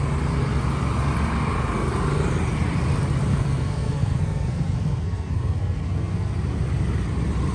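City street traffic: motorbikes, three-wheeled auto-rickshaws and cars passing close by, giving a steady run of small engines and tyre noise, with one louder pass about a half to two and a half seconds in.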